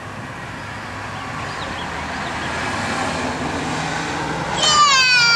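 A vehicle going by on the road, a steady rush of noise swelling over the first few seconds. Near the end, a loud, high voice calls out, its pitch sliding down.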